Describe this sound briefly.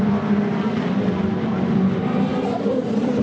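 Touring car engines racing round the circuit, several engine notes overlapping and rising and falling in pitch as the cars pass and change gear.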